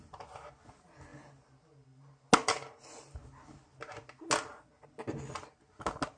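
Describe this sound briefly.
Plastic action figures handled and knocked against a tabletop: a scattered series of sharp clicks and taps.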